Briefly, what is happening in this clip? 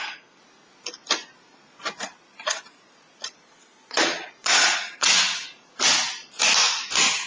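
Sharp plastic clicks and snaps from a Lenovo Y450 laptop keyboard being pressed down along its top edge. There are about twenty in an irregular run.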